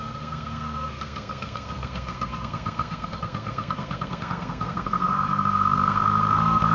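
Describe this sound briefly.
Small two-stroke single-cylinder engine of a Yamaha PW80 youth dirt bike running at a steady low speed while being ridden.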